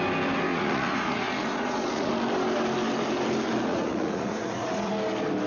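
A pack of Pure Stock dirt-track race cars running at speed around the oval, several engines sounding at once, their pitch rising and falling as the cars pass and back off.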